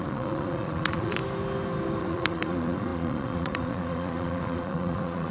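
Automatic car wash tunnel machinery running: a steady mechanical hum of the motors turning the rotating cloth brushes, with the wash noise over it and a few short sharp ticks.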